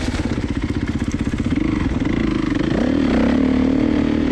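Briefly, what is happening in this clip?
Kawasaki 450 single-cylinder four-stroke dirt bike engine running under a rider off-road, heard over steady wind noise.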